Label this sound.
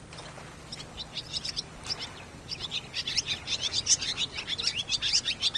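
bird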